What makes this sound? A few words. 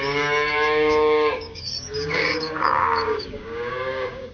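cow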